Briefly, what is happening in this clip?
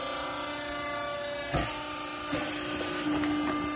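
Electric motor and hydraulic pump of a vertical hydraulic clothes baler running with a steady hum.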